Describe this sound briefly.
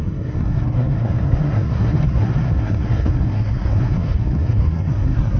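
Royal Enfield motorcycle engine running steadily on the move.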